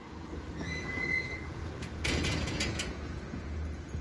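Children climbing into a car's back seat: rustling and knocking against the seats and door, with a brief high squeak about a second in and a burst of clattering a little past two seconds, over a low steady hum.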